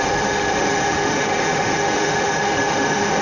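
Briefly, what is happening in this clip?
A steady hum made of several held tones over a faint hiss, unchanging in level.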